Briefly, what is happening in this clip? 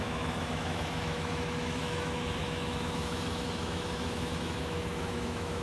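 Diesel engines of a Sonalika DI 60 and an Indo Farm tractor running steadily while chained back to back before a tug-of-war pull. There is a low rumble with a constant tone running over it, and no revving.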